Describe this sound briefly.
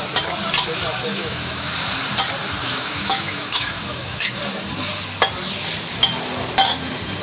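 Bok choy, carrots and pork stir-frying in a metal wok: a steady sizzle, with a metal spatula scraping and clinking against the wok at irregular intervals.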